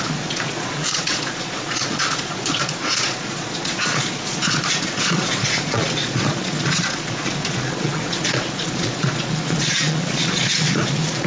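Small dog gnawing and mouthing a chew bone: faint, irregular clicks and scrapes of teeth on the bone, with a few sharper clicks standing out.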